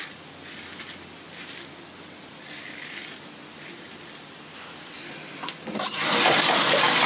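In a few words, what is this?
razor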